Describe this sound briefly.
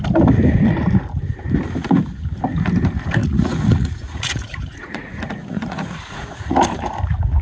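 Wading in rubber boots through shallow, stony water while hauling a loaded canoe: irregular splashing and sloshing, with sharp knocks and scrapes as the canoe and paddle meet the rocks.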